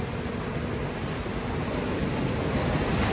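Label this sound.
ocean waves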